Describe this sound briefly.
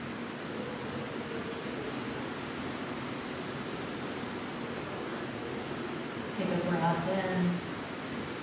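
Steady rain falling in the background, heard as an even hiss.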